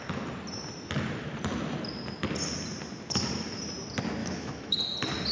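Basketball being dribbled on a wooden gym floor, with sneakers squeaking in short high chirps and players' footsteps.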